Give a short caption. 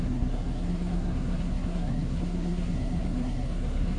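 Straight-piped Detroit Diesel 8V71 two-stroke V8 idling steadily, heard from inside the cab of a 1973 GMC Astro cabover.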